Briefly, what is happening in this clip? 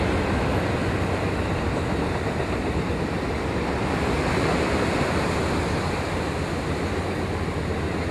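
Surf breaking steadily on the beach.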